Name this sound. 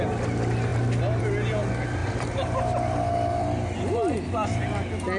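engine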